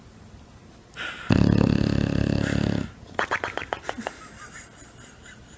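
English bulldog snoring in its sleep: one loud, rattling snore lasting about a second and a half, then a short fluttering run of quick clicks that fades out.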